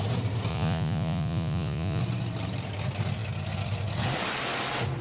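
Bigfoot monster truck's engine running and revving as the truck drives across the lot toward the cars to be crushed. Near the end, a loud, even rush of noise lasting about a second takes over.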